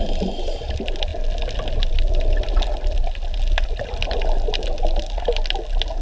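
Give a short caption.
Muffled underwater sound: water rushing past and surges of air bubbles as a diver exhales, with a few sharp clicks.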